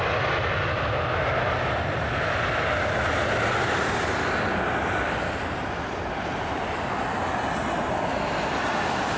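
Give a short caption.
Airbus A320's twin jet engines at takeoff thrust.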